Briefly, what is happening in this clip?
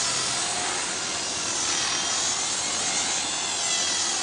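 Skyartec Mosquito electric micro RC helicopter flying: a steady rushing whir of the rotor with a thin, steady high whine from the motor, the sound sweeping hollowly up and down again and again as the helicopter moves about.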